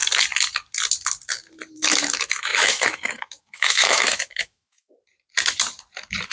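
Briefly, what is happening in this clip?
Foil booster-pack wrapper crinkling and tearing open in a series of bursts.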